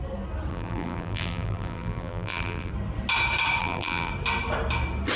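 A run of sharp metal clanks and knocks as hand tools and parts are handled on a concrete shop floor, about eight over a few seconds. The loudest, a little past four and a half seconds in, rings on and falls in pitch.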